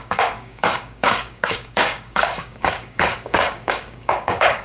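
A utensil stirring thick, foamy slime mixture in a plastic bowl: quick repeated strokes, about three a second, each with a short scrape or knock against the bowl.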